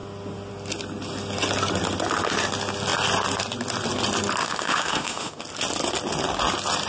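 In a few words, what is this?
paper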